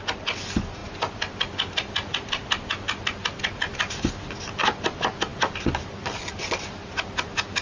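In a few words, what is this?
ink tool on card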